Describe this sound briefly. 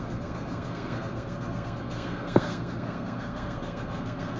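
Pencil or marker rubbing on paper while colouring, over a steady low electrical hum.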